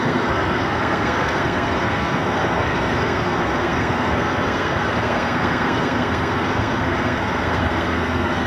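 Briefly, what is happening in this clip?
Steady car cabin noise, the engine and road rumble heard from inside the car.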